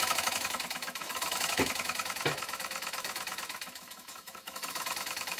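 Stuart S50 model steam engine running fast on steam: a rapid, even exhaust beat with a light mechanical rattle, which the owner's friend puts down to lubricating oil that is a bit on the thin side. Two sharp clicks come about one and a half seconds in, and the beat dips briefly a little after the middle.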